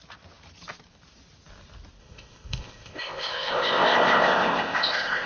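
Studio audience laughter from a sitcom laugh track, breaking out about two and a half seconds in and swelling, after a few faint clicks and rustles of handling.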